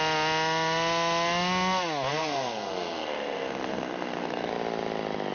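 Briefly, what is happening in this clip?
Vintage McCulloch SP-125/101B two-stroke chainsaw with a .068" oversize bore, revved up and run at full throttle through a log in two long cuts with a brief rev between them. The engine pitch sags under load and climbs again as each cut eases.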